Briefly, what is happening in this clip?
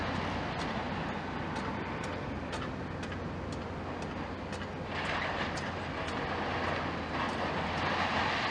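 Komatsu demolition excavator at work: its engine running under load with a continuous grinding and crunching of building material as its attachment tears at the structure. The noise swells louder several times.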